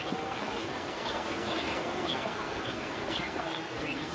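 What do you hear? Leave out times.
A group of ducklings peeping continuously, many short, high, rising peeps overlapping one another.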